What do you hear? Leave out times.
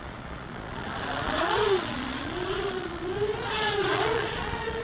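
EMAX Nighthawk Pro 280 racing quadcopter flying overhead.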